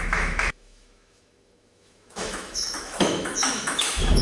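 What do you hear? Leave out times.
Table tennis ball being hit back and forth in a doubles rally: sharp clicks of ball on bats and table, each with a short high ping.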